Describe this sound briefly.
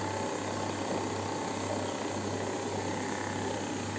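Running aquarium equipment: a steady low hum that pulses slowly and evenly, under a steady hiss.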